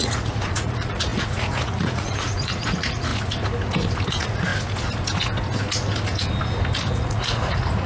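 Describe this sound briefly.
Wet chewing and squelching as kadhi pakoda and rice are eaten by hand: a string of small clicks, smacks and squishes.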